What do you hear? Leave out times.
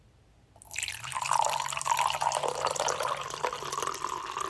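Red wine poured from a bottle into a stemmed glass wine glass.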